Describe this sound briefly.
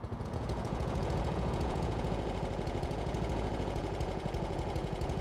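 Honda GSV160 single-cylinder four-stroke engine on a Honda HRC216 mower catching on the pull and running at high speed.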